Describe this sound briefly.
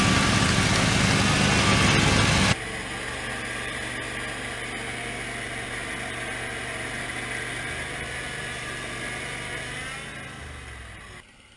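Garden tractor engine working through a tractor pull.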